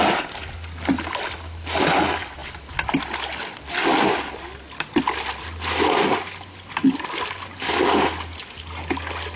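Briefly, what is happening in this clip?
Muddy ditch water being bailed by hand with a plastic bucket.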